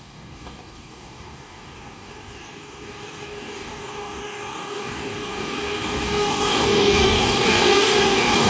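Class 170 Turbostar diesel multiple unit approaching and running through the station without stopping. Its engine and transmission whine, several steady tones over rumble, grows steadily louder and is loudest as the train passes in the last couple of seconds.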